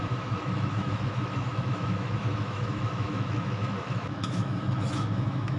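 Steady mechanical hum and hiss with a faint high tone from a stovetop where a wok of meat and carrot strips is simmering. Two brief higher sounds come near the end.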